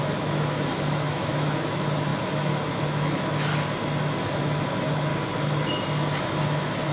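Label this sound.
ice cream machine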